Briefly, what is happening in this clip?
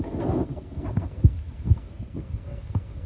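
Irregular low thumps and rumble of buffeting on the microphone, with a faint steady hum.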